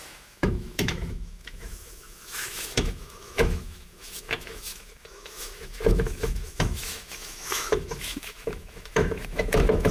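Cast-iron rear brake drum being slid back onto the hub over the brake shoes: a series of separate knocks and scrapes, the loudest near the end.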